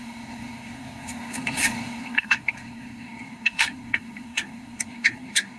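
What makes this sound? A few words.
caulking gun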